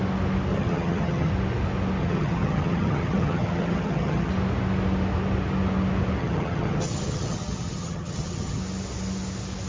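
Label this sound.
spray gun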